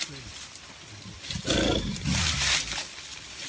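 A silverback mountain gorilla gives a low, rough vocalization about a second long near the middle, with faint voices around it.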